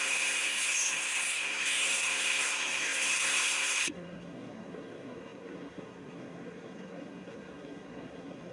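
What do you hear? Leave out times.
Power tool working metal.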